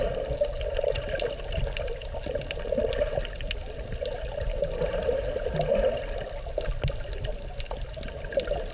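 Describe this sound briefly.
Underwater ambience heard with the microphone submerged: a muffled, wavering wash of water noise with a low rumble and scattered faint clicks.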